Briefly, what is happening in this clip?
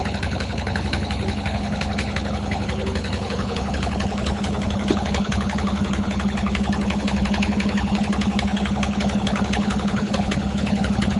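Small screw-type mustard oil expeller running steadily, a constant machine hum as it presses mustard seed and pushes out oil cake.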